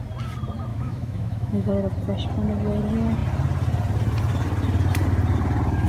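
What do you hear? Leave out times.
A passing motor vehicle's engine.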